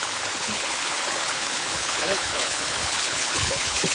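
Steady rush of running water, with faint voices in the background.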